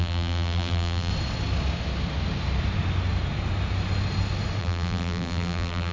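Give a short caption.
Belt-driven fixed-pitch micro RC helicopter with a metal rotor head flying at a distance.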